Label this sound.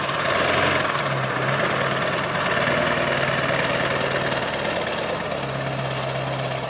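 pickup truck engine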